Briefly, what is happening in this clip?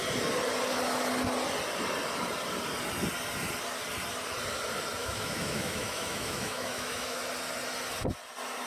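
Hair dryer running steadily while a wet dog is dried on towels. Several sharp knocks and bumps from handling come through it.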